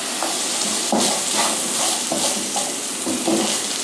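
Onion and green capsicum pieces sizzling in hot oil in a frying pan, with a wooden spatula scraping and knocking against the pan as they are stirred; a sharper knock about a second in.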